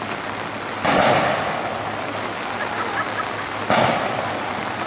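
Steady heavy rain falling, with two sudden loud bursts about three seconds apart.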